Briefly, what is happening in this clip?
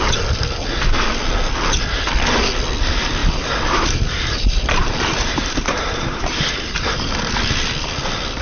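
Mountain bike being ridden on a dirt pump track: a steady rumble of tyres on dirt and air over the microphone, with the bike rattling.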